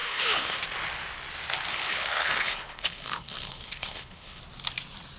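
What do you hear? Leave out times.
Clear protective plastic film being peeled off a large TV screen, in two long pulls with quieter stretches between.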